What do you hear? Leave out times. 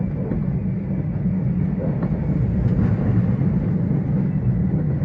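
MBTA Red Line subway train running through a tunnel, heard from inside the car: a loud, steady rumble of wheels on rail.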